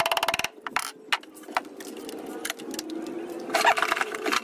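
Hammer knocking nails into a small scrap-wood box: a quick run of knocks at first, then scattered single strikes. Near the end, tools clatter as they are rummaged through in a toolbox.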